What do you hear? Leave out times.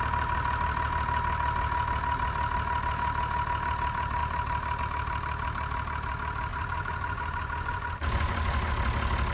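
Perkins 6354 six-cylinder diesel idling steadily and evenly, with a steady high whine running through it; it runs smoothly after more than 20 years unused.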